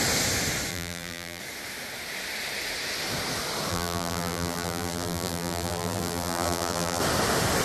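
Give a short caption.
Ocean surf breaking and washing up the beach.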